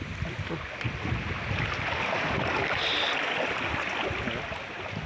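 Creek water rushing and splashing between boulders, growing louder about halfway through and then easing, with a low rumble underneath.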